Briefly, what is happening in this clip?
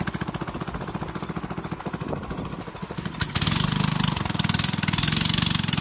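Wooden river boat's engine running with a fast pulsing beat.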